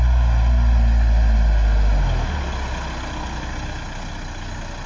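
Volkswagen taxi's engine running as the car drives up and pulls to a stop. A strong low hum lasts about three seconds, then drops to a quieter steady idle.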